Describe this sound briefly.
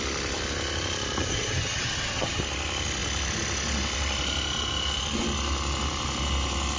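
VARSK VAR-910 20 V cordless pressure washer running: its small electric pump motor buzzes steadily under a hiss of the water jet.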